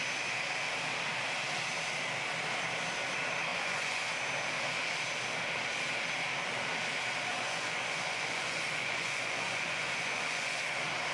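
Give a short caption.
Airbus A320's twin turbofan jet engines running at taxi power: a loud, steady whine over an even rush that holds level throughout.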